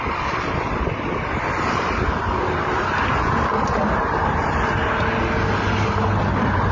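Road traffic with wind buffeting the microphone: a steady rush of passing vehicles that slowly grows louder, with a low engine hum in the latter half. One sharp knock a little under four seconds in.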